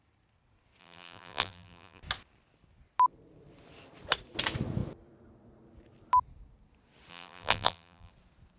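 Golf iron striking balls off the turf, a series of sharp cracks, with a short rough rush of noise just after the middle one. A short steady beep sounds twice, about three and six seconds in.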